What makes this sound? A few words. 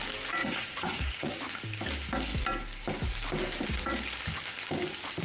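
frying pan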